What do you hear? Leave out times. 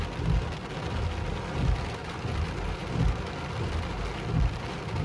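Heavy rain falling on a car's roof and windshield, heard from inside the closed cabin: a steady hiss with many irregular low thuds of big drops striking.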